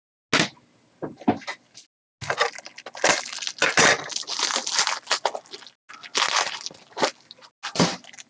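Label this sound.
card pack wrapper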